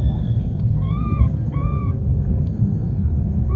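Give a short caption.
A few short, arched, whistle-like animal calls over a steady low rumble. There is a quick run of about six chirps.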